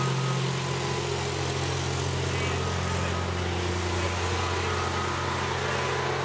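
Engine of a lighting truck running steadily, a constant low drone that does not change.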